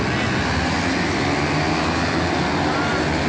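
Racing motorcycle engines running in a steady, loud drone.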